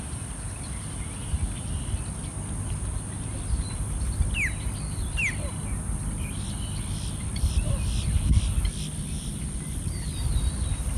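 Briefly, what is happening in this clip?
Birds calling outdoors.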